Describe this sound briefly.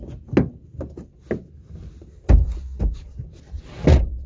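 About ten sharp, irregularly spaced plastic knocks and clunks as trim pieces are pushed and fitted into holes in a car's rear parcel shelf.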